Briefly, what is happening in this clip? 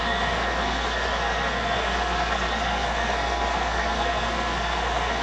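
O-gauge model freight train of woodsided reefer cars rolling steadily along three-rail track, hauled by six MTH Premier Pennsylvania Railroad electric locomotives.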